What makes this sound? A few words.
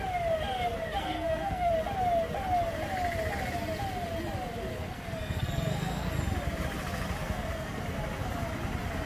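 siren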